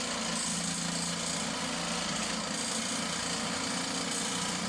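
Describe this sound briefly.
Small toy steam engines running with a steady, rapid mechanical chatter and a hiss of steam.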